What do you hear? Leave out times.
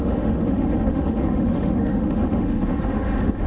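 Car driving at road speed: a steady rumble of tyre and wind noise, picked up by a camera mounted low on the car's outside near the front wheel.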